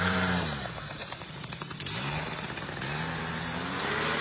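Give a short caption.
Nitro 200 two-stroke paramotor engine and propeller on a trike running at a steady high throttle.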